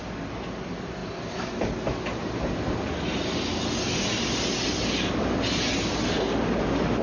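Kumamoto Electric Railway 6000-series electric train (ex-Toei 6000) rolling slowly in alongside the platform, its running noise growing louder. A loud hiss starts about three seconds in, breaks off briefly and stops a little after six seconds.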